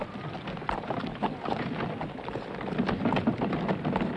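A horse's hooves clopping and a wooden cart's wheels rattling over cobblestones, an irregular clatter of knocks as the horse-drawn cart pulls up.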